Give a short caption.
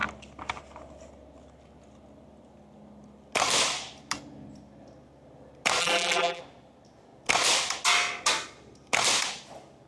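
Ruger 10/22 Takedown .22 LR rifle firing CCI subsonic rounds through a Dead Air Mask HD 22 suppressor.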